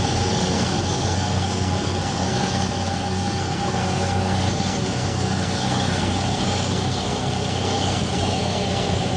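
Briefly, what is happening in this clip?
Diesel engine of a vintage lake ferry running steadily under way, a constant low drone, with the rush of water and wind along the boat beneath it.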